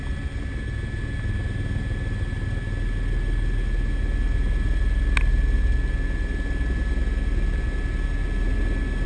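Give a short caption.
Helicopter turbine engine and rotor running steadily in flight, heard from inside the cockpit, with a thin high turbine whine over the deep rotor drone.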